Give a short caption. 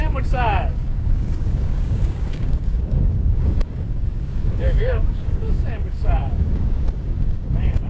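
Strong wind of about 20–25 mph buffeting the microphone, a loud, steady low noise. Faint shouted voices break through it now and then.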